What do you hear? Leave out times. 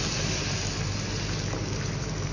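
Red lentils in thin, watery masala simmering and sizzling in a non-stick pan, just after hot water was added, while being stirred with a wooden spatula. A steady low hum runs underneath.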